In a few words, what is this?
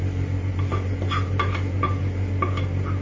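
cooking pot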